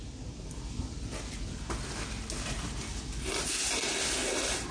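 A person blowing their nose into a tissue: one noisy blast lasting about a second, starting about three and a half seconds in.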